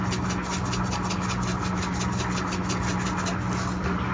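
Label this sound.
spice shaker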